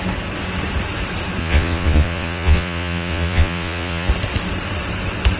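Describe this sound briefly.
Computer keyboard being typed on.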